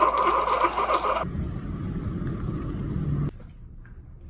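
Keurig single-cup coffee maker brewing, its pump humming and hot water hissing into the mug, until it cuts off about one and a half seconds in. A low rumble follows for about two seconds, then only faint room noise.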